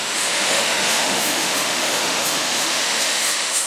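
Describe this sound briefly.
Surf breaking and washing up a steep shingle beach: a loud, steady rush of water.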